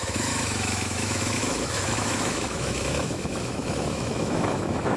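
Honda XR250 Tornado's single-cylinder four-stroke engine running as the bike rides along. Wind on the microphone grows louder over the last couple of seconds.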